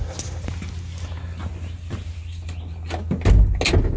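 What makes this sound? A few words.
car door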